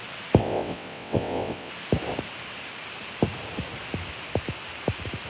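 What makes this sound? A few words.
phone handling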